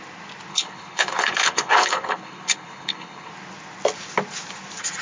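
Desk handling noises as a pen is picked up over paper: one sharp click, then a flurry of small clicks and rattles lasting about a second, and a few fainter clicks after.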